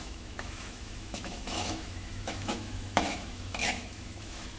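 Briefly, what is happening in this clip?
Steel spoon stirring mutton and thick masala in a clay pot, scraping and knocking against the pot at irregular moments, over a faint steady sizzle of the masala frying.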